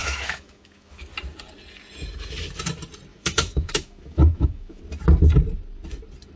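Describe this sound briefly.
Metal parts of an old Hitachi TR8 plunge router being handled as its base and springs are fitted back on: scattered clicks and knocks.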